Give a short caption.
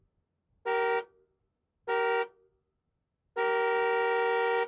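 Car horn sounding two notes together, honked in a series of quick short toots mixed with long blasts.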